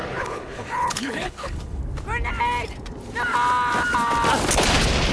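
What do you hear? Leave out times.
Film battle soundtrack: rifle gunfire and shouting voices.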